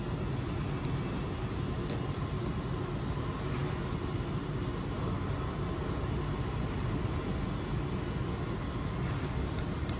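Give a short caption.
Steady running noise inside a Linimo 100-series HSST maglev car cruising between stations: a low rumble and rush of air.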